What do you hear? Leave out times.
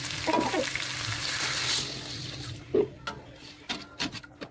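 Chicken and green chili paste sizzling in a wok while a metal spatula stirs, with scraping clicks.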